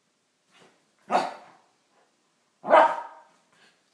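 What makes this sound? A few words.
dog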